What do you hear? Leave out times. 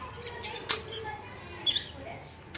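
Small utility knife paring a green mango scion, a few sharp clicks and short scrapes as slivers are shaved off to thin the cut end for grafting. Faint voices are in the background.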